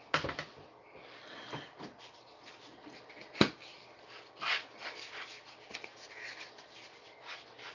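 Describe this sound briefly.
Scattered rustling and light clicks of things being handled in a small room.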